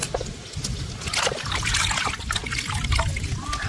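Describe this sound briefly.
Water trickling and dripping, with irregular small clicks and knocks throughout.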